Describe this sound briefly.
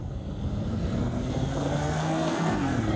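The turbocharged 3.6-litre V6 of a 2014 Jeep Wrangler Rubicon Unlimited pulls under throttle with the turbo spooling, its pitch rising.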